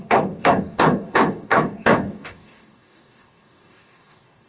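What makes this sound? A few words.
hammer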